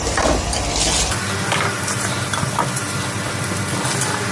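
A few faint, soft taps as sliced carrot and onion pieces are dropped by hand onto fried duck pieces in a multicooker bowl, the clearest about half a second in.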